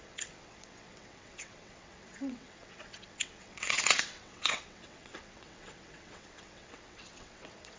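Close-up eating sounds of a puffed kerupuk cracker being bitten: a loud crisp crunch about three and a half seconds in, a second crunch just after, and a few faint clicks before it.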